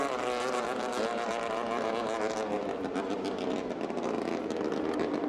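BT9-class racing speedboat engine: its steady high-revving note drops and wavers right at the start as the boat backs off, then runs rough and uneven with a rapid crackle through the rest.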